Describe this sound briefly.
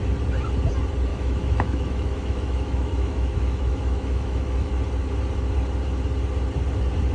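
Boat motor running at idle with a steady low drone.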